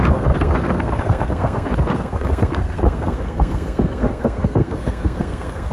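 Wind buffeting the microphone on the open deck of a ship under way: a heavy, uneven gusty noise.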